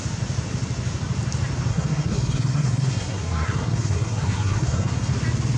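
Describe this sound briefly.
Outdoor background of a steady low rumble, like distant road traffic.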